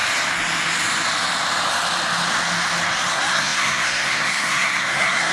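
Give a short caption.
Large-scale radio-controlled AS350 Écureuil model helicopter flying in and hovering low: a steady rotor and drive whine with a slowly sweeping, phasing character.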